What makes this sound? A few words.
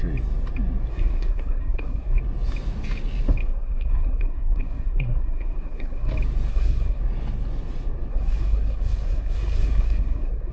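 turn signal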